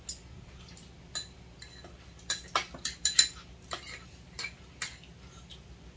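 Spoons and chopsticks clicking against bowls and dishes while eating: scattered sharp clinks, with a quick run of them about two and a half to three and a half seconds in, over a low steady hum.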